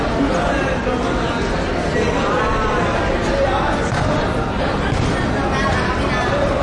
collab-20220510 PistesCanyelles Humans Birds Wind Complex
Urban Ambience Recording in collab with La Guineueta High School, Barcelona, April-May 2022. Using a Zoom H-1 Recorder.
Birds, Wind, Complex